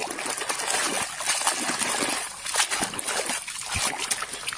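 Muddy water sloshing and splashing in uneven surges as a hand swishes a plastic toy through it to wash off the mud.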